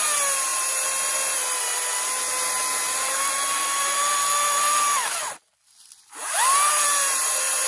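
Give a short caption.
Makita XGT 40V 18-inch cordless chainsaw cutting through a log: a steady high motor-and-chain whine that sags slightly in pitch under load and climbs as the bar clears the wood. Several cuts, separated by brief breaks.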